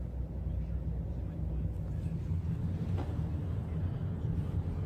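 Steady low rumble of road and engine noise heard inside a moving Toyota's cabin, with a faint tick about three seconds in.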